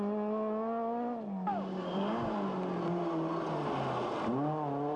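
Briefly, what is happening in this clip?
Skoda Felicia Kit Car rally engine revving hard under acceleration, its pitch climbing through each gear and dropping sharply at every shift, over several runs.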